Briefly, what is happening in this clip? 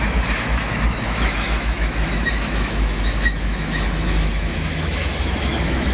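Busy road traffic: heavy diesel trucks, cars and motorbikes driving past in a steady rumble.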